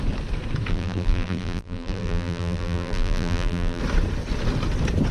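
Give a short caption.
Wind buffeting the microphone of a GoPro action camera on a moving mountain bike, over the rumble of tyres on the road and scattered clicks and rattles from the bike.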